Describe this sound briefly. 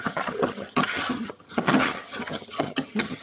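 Cardboard shipping box being opened and unpacked by hand.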